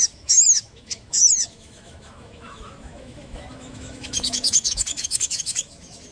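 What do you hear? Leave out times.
A sogon songbird singing.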